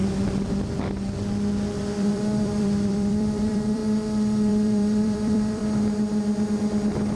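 Armattan FPV quadcopter's motors and propellers humming at a steady pitch in flight, with brief rushes of air about half a second in and again near the end.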